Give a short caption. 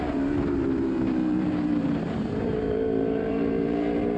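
Kawasaki Ninja 250 Fi parallel-twin engine under riding load.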